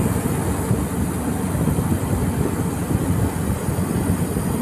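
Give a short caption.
Handheld laser welding machine running as it welds a steel seam: a steady, loud mechanical hum under an even hiss, unbroken throughout.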